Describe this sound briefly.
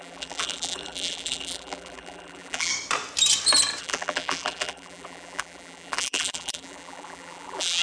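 Scattered light clicks and taps.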